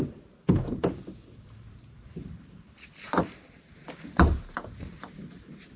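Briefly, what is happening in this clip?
Gear being handled in the bed of a pickup truck: a few hollow thunks and knocks.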